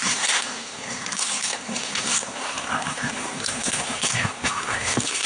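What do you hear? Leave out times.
Mountain gorillas feeding in thick foliage: leaves and stems rustling and snapping in an irregular crackle, with occasional gorilla grunts.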